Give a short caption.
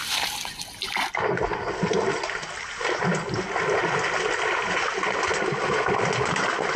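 Snakehead striking and thrashing at the water surface on a fishing line.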